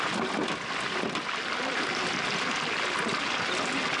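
Hot oil sizzling steadily as food deep-fries, with a few sharp clicks in the first second and a half.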